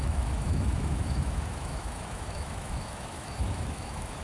Pleasant Hill, MD, USA - Ququ